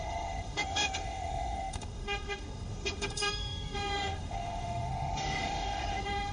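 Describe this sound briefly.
Repeated vehicle horn toots, a run of short beeps and a few longer held notes, with a few sharp clicks and a low hum underneath.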